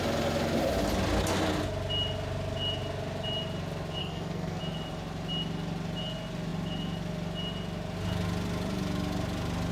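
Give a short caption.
Propane-fuelled Nissan forklift engine running as it lifts and carries a heavy load.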